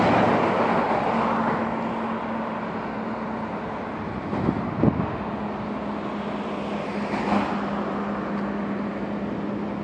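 Highway traffic: a car passes close by at the start and another swells by near the end, over a steady low engine hum. Two short thumps come about halfway through.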